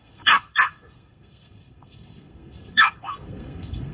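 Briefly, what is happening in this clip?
Birds chirping.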